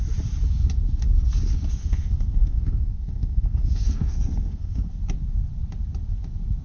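Ratchet and extension loosening a truck's oil filter counterclockwise: scattered sharp metallic clicks and brief scraping, irregular rather than a fast ratchet rhythm, over a steady low rumble.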